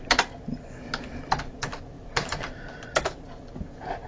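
Computer keyboard being typed on: several faint, unevenly spaced keystrokes as a short word is typed and Enter is pressed.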